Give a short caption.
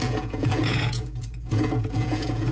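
Crispy air-fried breaded chicken pieces clattering and scraping against the air fryer basket's grate and being pushed out with chopsticks into a ceramic dish.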